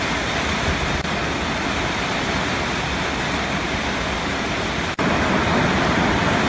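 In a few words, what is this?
rain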